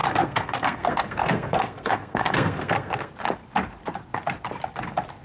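A horse's hooves clip-clopping on a street, several strikes a second, fading away toward the end.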